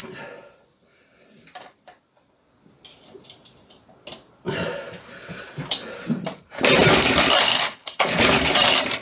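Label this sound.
small engine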